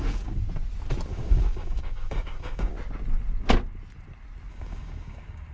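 A dog panting in quick, uneven breaths, with one loud knock a little under three and a half seconds in, then a rush of noise that swells and dies away.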